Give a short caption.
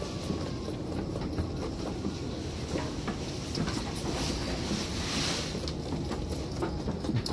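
Goat kid sucking milk from a feeding bottle's rubber nipple, with scattered light clicks and knocks.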